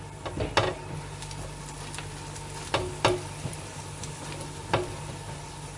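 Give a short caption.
A slotted spatula knocking and scraping against a nonstick frying pan in irregular sharp clicks as a slice of French toast is turned and pressed, over a light sizzle of frying.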